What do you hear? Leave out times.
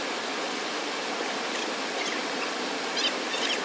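Steady, even rushing of running water.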